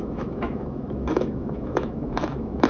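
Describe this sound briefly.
Crunching and scraping of starch in a clear plastic jar, an irregular run of short crackles and clicks, with long acrylic nails tapping and scratching on the plastic.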